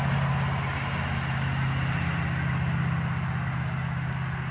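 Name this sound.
vehicle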